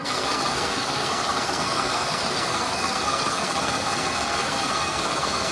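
Ray Allen electric trim servo running steadily under power, its small motor driving the linear actuator to swing the Rans S-21 elevator trim tab from full down toward full up, with a faint steady hum over the motor hiss.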